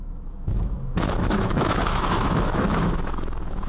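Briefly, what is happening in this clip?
Car driving.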